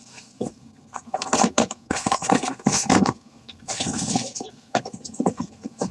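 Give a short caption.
Foil wrappers of trading-card packs crinkling and tearing by hand in irregular bursts of crackly rustle.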